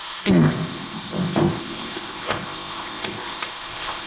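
Chopped mushrooms and walnuts sizzling steadily in a frying pan, with one ringing knock about half a second in and lighter clicks of a spatula stirring them.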